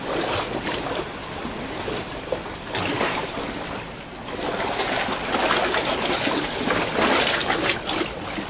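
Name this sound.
water lapping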